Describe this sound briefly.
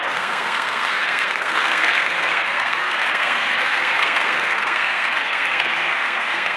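Märklin H0 model train, a class 110 electric locomotive pulling regional coaches, rolling over C-track with a steady running noise of wheels and motor.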